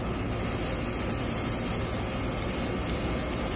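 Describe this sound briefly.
Aerosol spray paint cans hissing as paint is sprayed onto water.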